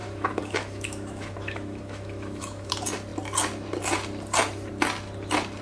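A person chewing crispy air-fried potato rösti fries: a run of crisp crunches, more frequent and louder in the second half. The fries crunch nicely.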